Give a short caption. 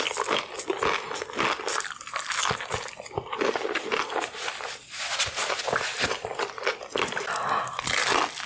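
Close-up crunching and chewing of deep-fried, breaded king crab legs: a steady run of crisp, crackly bites and chews.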